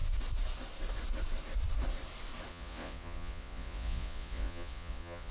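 Onion-tomato masala with freshly added spice powders sizzling in hot oil in a pot, with a spatula stirring and scraping through it. The sizzle starts about a third of half a second in and holds steady.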